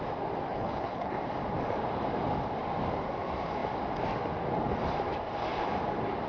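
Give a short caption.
Skis sliding and scraping over snow on a downhill run: a steady rushing noise, with wind on the microphone.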